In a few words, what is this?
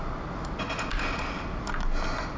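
computer keyboard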